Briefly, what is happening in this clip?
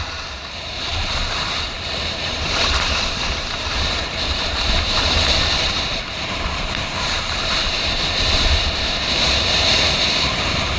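Skis sliding and carving over freshly groomed corduroy snow, a hissing swish that rises and falls with the turns, with wind rumbling on the microphone. A few sharp clicks stand out.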